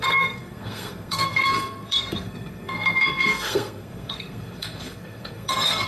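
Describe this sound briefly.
An eating utensil clinking and scraping against a ceramic dish of fried rice, about a dozen times at irregular intervals. The dish rings at the same few pitches with each touch.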